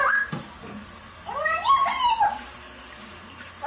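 Water running from a bathroom faucet into a sink, with high-pitched wavering calls over it: a short one near the start, then two longer rising-and-falling calls about two seconds apart. The calls are the loudest sound.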